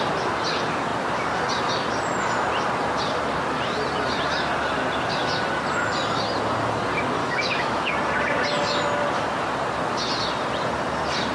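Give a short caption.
Many birds chirping in short repeated calls over a steady background hiss.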